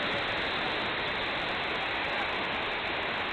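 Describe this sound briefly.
Water spilling over a small rubber dam's spillway: a steady, loud rush.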